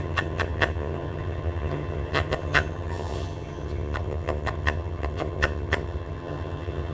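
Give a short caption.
Dwarf hamster stirring in wood-shaving bedding.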